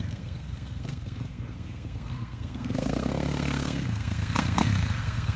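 Husqvarna dirt bike engine running with a low, pulsing beat, rising in revs about two and a half seconds in as the bike rides up. A few sharp knocks come near the end.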